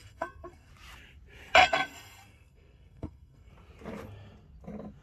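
Metal clinks and knocks as steel is handled on a milling-machine table: a few light taps, with one louder clang about one and a half seconds in that rings briefly.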